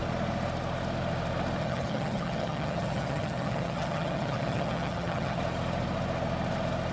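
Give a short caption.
TYM T233 compact tractor's diesel engine idling steadily.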